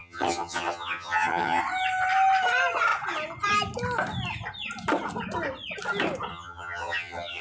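Chickens clucking around the yard, with a rooster crowing once in a long call about a second in.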